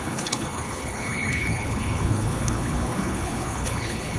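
Low steady rumble that swells a little after the first second or so, with a few small clicks and splashes as a tilapia is handled in a plastic bucket of water.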